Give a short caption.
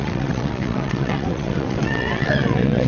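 Indistinct chatter of shoppers at an open-air flea market, with footsteps crunching on a gravel path.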